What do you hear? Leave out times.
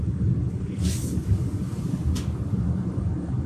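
Steady low shop rumble with a few light scrapes and clicks as the turbocharger and its mount are handled against the engine bay.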